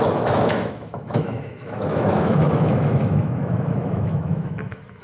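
Sliding lecture-hall blackboard panels moved along their rails, with a rolling, grinding sound in two long pushes: one of about a second and a half, then after a short pause one of about three seconds.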